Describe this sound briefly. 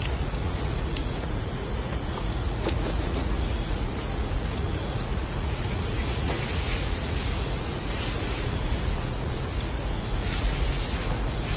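Steady, high-pitched insect chorus, with a few short knocks.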